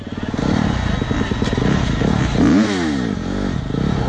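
Dirt bike engines running, with a rev that rises and falls a little past halfway.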